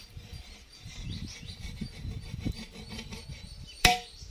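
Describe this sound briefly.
Metal ladle knocking against a large aluminium cooking pot, three sharp clangs with a short ring.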